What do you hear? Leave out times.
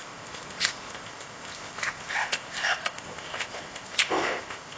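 Close-miked eating sounds.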